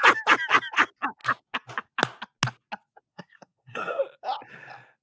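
Two men laughing hard: a fast run of short, breathy laugh pulses that thins out over about three seconds, followed by a few wheezy laughs near the end.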